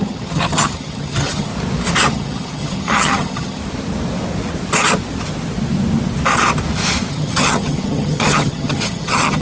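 Felt-tip pen strokes on paper: faint, short scratches about once a second as ticks and hearts are drawn.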